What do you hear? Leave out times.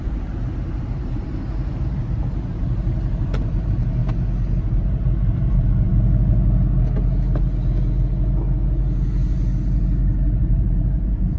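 A 2011 Ford Mustang GT's 5.0-litre V8 idling with a steady low exhaust rumble, heard close to the rear of the car.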